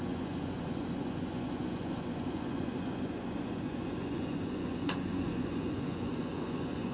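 JCB 3DX backhoe loader's diesel engine running steadily as the backhoe arm digs and swings a load of soil over to the trolley, with one short sharp click about four and a half seconds in.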